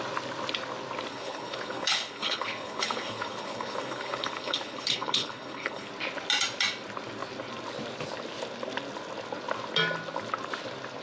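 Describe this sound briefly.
Rabbit braising liquid bubbling at a fast simmer in an enamelled Dutch oven, with metal tongs clicking against the pot now and then as pieces of browned rabbit are laid back into the sauce. The bubbling is a rolling boil, a little too hot.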